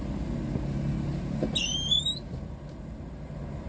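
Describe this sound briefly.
Road traffic in a slow queue: vehicle engines idling with a steady low hum.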